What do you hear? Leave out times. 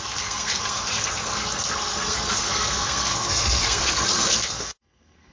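Shower running: a steady spray of water that grows louder.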